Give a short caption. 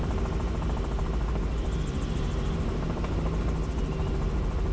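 Helicopter in flight: a loud, steady drone of rotor and engine with a constant low hum that does not change.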